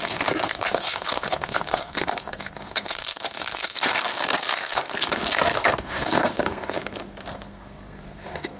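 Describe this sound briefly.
A trading-card pack's plastic wrapper being torn open and crinkled.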